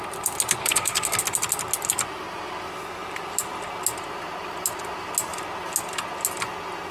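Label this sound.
computer keyboard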